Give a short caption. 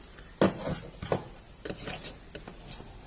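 Irregular plastic and metal clicks and taps from a white plastic Tenda F3 router case being handled and pried apart at its seam with a metal pry tool, the snap-fit shell being levered open.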